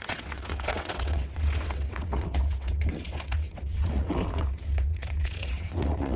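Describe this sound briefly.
Fingers squeezing and crushing crumbled gym chalk chunks and powder: a dense, continuous run of soft crunches and crackles.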